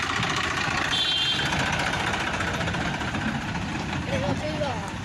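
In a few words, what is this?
tractor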